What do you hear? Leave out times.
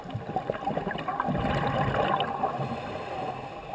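Scuba breathing through a regulator underwater.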